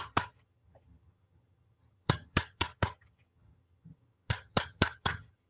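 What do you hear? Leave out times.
A steel wood chisel driven with quick blows into a drill-bored mortise in a timber beam, chopping out the waste between the holes. The knocks come in bursts of three or four sharp strikes, with short pauses between the bursts.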